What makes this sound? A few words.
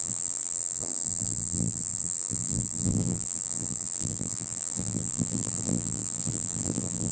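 insects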